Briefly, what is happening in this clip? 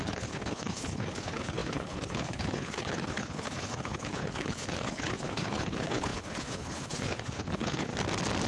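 Loud wind buffeting the microphone at an open window of a moving train, over the steady rumble of the train running, with frequent short clicks throughout.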